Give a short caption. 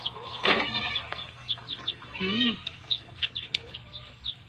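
Chickens clucking.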